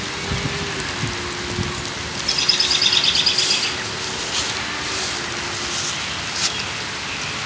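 Steady rain falling on foliage, with a bird's rapid high trill about two and a half seconds in that lasts about a second and a half. A low steady hum runs through the first six seconds, and a few light knocks come near the start and end.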